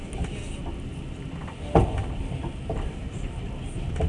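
Passenger train running, heard from inside the carriage: a steady low rumble with sharp knocks about one and a half seconds in and again near the end.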